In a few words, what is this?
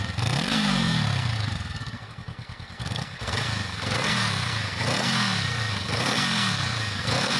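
motorcycle engine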